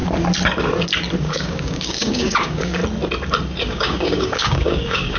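Close-miked wet chewing and lip-smacking of a person eating, with many short sticky mouth clicks.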